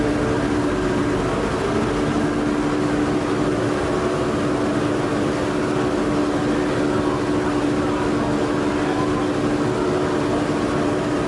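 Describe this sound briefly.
PP/PET box strapping extrusion line running: a steady machine drone with several held hum tones.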